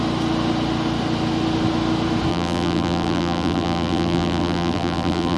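An engine running steadily at constant speed, giving an even droning hum with no change in pitch.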